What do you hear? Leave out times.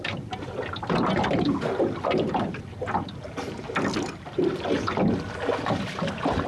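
A person swimming through choppy water, with irregular splashes from the strokes throughout.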